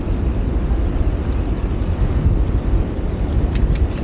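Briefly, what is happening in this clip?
Steady low rumble of outdoor street noise.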